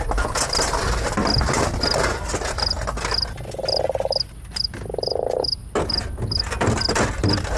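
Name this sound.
crickets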